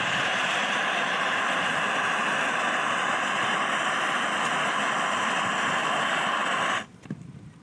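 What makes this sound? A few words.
gas torch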